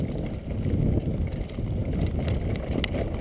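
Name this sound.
mountain bike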